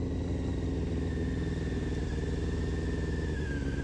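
Motorcycle engine running at low, steady revs as the bike rolls slowly, with no revving, and a thin steady whine above it that dips slightly near the end.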